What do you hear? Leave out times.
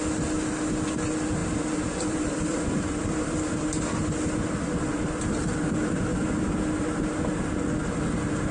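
A steady mechanical hum with a low rumble from the kitchen, with a few light clicks as a plastic spatula turns rice vermicelli and vegetables in a wok.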